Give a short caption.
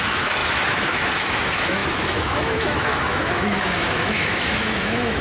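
Ice hockey game ambience in a rink.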